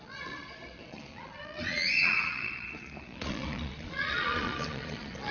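Children calling and shouting at play in a gymnasium, their voices echoing in the big hall, with the loudest a long high shout about one and a half seconds in. Faint footfalls of running children on the hardwood floor.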